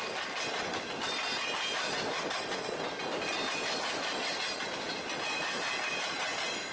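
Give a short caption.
Canadian National freight train passing close by.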